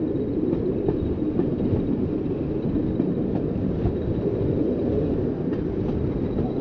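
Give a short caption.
A train running, heard from an open carriage window behind a pair of Class 20 diesel locomotives: a steady rumble.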